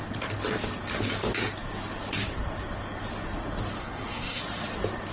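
Hands handling and opening a taped cardboard shipping box: cardboard scraping and rustling with a few sharp knocks, the loudest about two seconds in, over a steady low hum.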